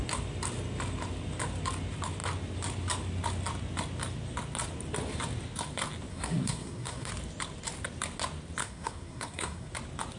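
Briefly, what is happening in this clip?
A horse's hooves clip-clopping on asphalt at a walk, a steady run of hoof strikes.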